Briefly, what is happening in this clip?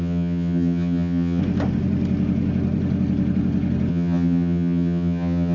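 Pickup truck engine idling steadily.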